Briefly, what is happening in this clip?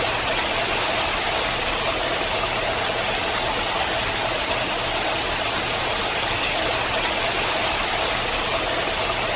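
Water cascading down a steep rock face in thin streams: a steady, even rush of falling and splashing water.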